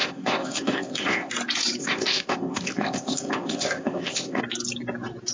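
Crunching of a hot Takis rolled tortilla chip being chewed close to the microphone: irregular crisp crunches, several a second, over a faint steady hum.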